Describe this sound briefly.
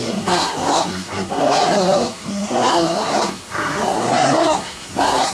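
A dog growling over and over in short bursts, on an old cassette home recording.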